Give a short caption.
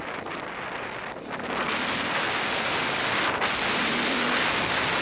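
Enduro dirt bike ridden along a trail, heard through a helmet-mounted camera: wind rushing over the microphone covers most of the sound, with the engine coming through faintly in a few short revs.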